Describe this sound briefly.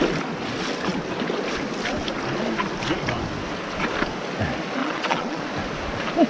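Shallow river rushing over rocks: a steady rushing noise, with a few small clicks and knocks.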